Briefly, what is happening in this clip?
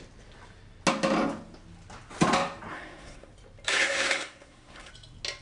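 Metal clanks, knocks and scrapes as a steel exhaust manifold with its catalytic converter is pulled off the engine block and handled: a handful of separate hits spread out.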